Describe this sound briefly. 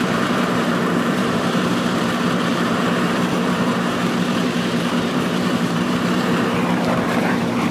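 Oxy-fuel torch flame hissing steadily while brazing a small hole in a refrigerator compressor's tubing, with a steady low hum underneath.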